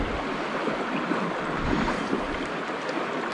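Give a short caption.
Shallow stream current running over a pebble bed around the wader's boots: a steady rushing of moving water.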